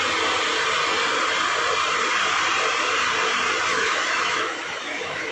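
Steady rushing hiss with no distinct strokes, dropping to a softer level about four and a half seconds in.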